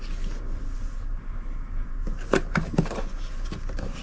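Hands handling a hard plastic pistol case, turning it over, with rubbing and a few sharp knocks of the plastic about two and a half seconds in. A steady low hum runs underneath.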